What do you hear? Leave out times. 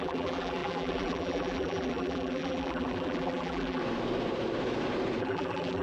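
Several Clyde/EMD diesel-electric locomotives heading a grain train, their engines running with a steady many-toned drone that grows louder as the train approaches.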